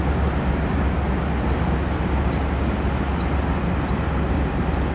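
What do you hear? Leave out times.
Steady low rumble of a large freighter's engines carrying across the water as she passes. Faint high chirps repeat at an even pace over it.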